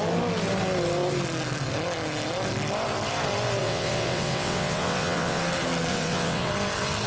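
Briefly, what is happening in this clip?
Several compact demolition-derby cars' engines revving up and down at once, each rising and falling in pitch on its own, over a dense noisy wash.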